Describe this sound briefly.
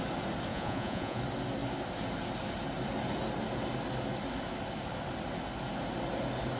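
Truck-mounted mobile crane's diesel engine running steadily, driving the hydraulics as the boom is raised.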